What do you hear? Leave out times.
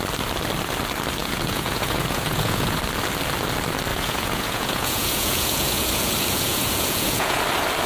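Heavy monsoon rain pouring steadily onto broad banana leaves and later onto a flooded road running with muddy water.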